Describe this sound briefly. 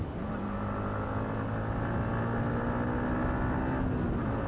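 Yamaha MT-15's 155 cc single-cylinder engine pulling in fifth gear, heard from the rider's seat.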